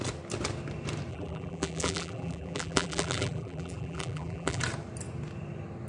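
Clear plastic zip-lock bag crinkling, with faint irregular clicks, roughly two a second, as a wooden toothpick is poked through it again and again to punch holes.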